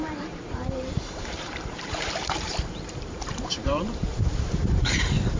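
Lake water splashing and sloshing as a person is dunked under and lifted back up in a full-immersion baptism, loudest near the end, over a low wind rumble on the microphone.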